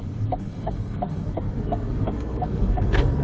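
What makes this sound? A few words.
turn signal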